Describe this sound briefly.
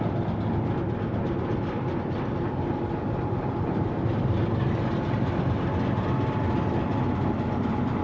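Natural gas engine running steadily, driving an oil-well pumpjack: an even mechanical running sound with a thin steady high tone over it.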